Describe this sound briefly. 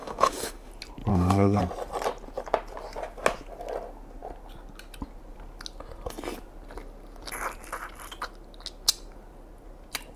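Close-miked eating sounds: slurping and chewing spicy instant noodles.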